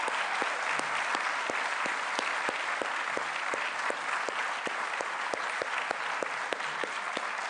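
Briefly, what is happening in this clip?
A large audience in a tiered lecture theatre applauding.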